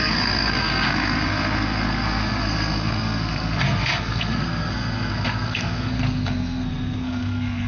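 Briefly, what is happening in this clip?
Turbocharged Kubota tractor's diesel engine running, with a high whistle over the engine note. The whistle slowly falls in pitch.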